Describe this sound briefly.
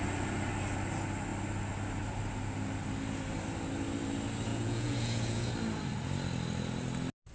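Diesel engine of a large coach bus pulling away and accelerating, its pitch rising and dropping as it goes through the gears.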